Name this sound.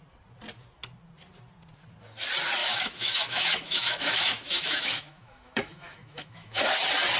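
hand plane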